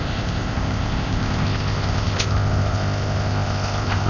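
Tractor's diesel engine running steadily, with one sharp click about two seconds in.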